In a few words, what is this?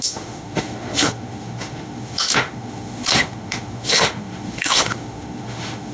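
slime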